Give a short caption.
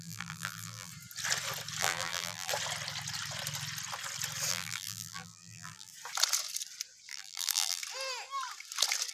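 Soaked split urad dal being washed by hand in a water-filled metal basin: handfuls of wet grains rubbed and let fall back, with sloshing and trickling.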